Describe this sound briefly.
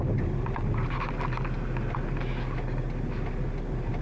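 Raindrops ticking on a car's body and glass over the steady low hum of the vehicle.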